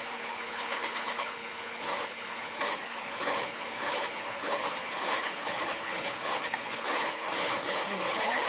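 Electric hand mixer running steadily, its twin beaters whisking eggs in a bowl.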